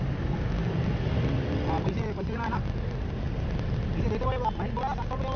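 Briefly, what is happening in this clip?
Steady low engine and road rumble inside a Tempo Traveller passenger van moving through city traffic. Voices talk intermittently over it.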